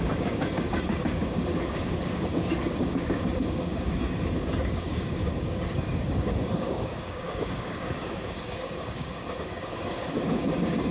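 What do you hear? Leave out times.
Freight train cars rolling past, a steady rumble with a rapid clickety-clack of wheels over the rail joints that swells louder a few times.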